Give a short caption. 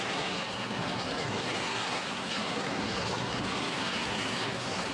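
Hot cast asphalt mix pouring off a mixer truck's steel chute into a pothole: a steady, loud rushing noise, over the low hum of the truck's running engine.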